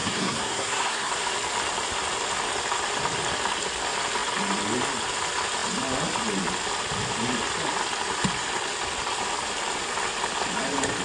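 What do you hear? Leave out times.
Chicken pieces deep-frying in hot oil in a Presto electric skillet.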